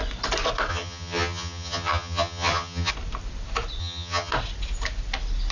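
Irregular small clicks and taps of a small screwdriver working against the plastic side cover and chain-brake parts of a Homelite chainsaw, prying a small part loose.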